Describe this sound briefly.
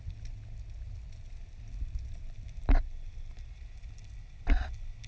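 Underwater sound through a camera housing during a dive: a low rumble of water moving past, with scattered sharp clicks and knocks.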